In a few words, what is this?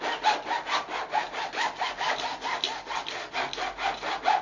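hacksaw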